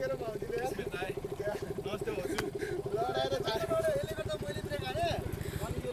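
A motorcycle engine idling steadily with an even, rapid low pulse, with voices talking over it.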